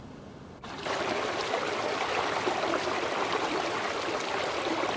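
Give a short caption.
Shallow spring-fed creek running over rocks and under ice-crusted logs, a steady rush of flowing water.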